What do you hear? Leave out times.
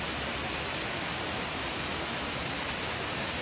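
Water rushing steadily down a stepped rock cascade into a stream, an even rush with no breaks.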